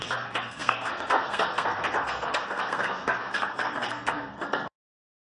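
A small audience applauding: many hands clapping at an even pace. It cuts off suddenly about four and a half seconds in.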